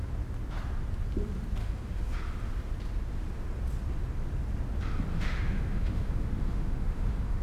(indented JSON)
{
  "title": "Punto Franco Nord, house, Trieste, Italy - metal stairs",
  "date": "2013-09-11 15:12:00",
  "description": "walking the stairs on the ground floor of abandoned house number 25 in old harbor of Trieste, drops and winds through endless crevices",
  "latitude": "45.67",
  "longitude": "13.76",
  "altitude": "3",
  "timezone": "Europe/Rome"
}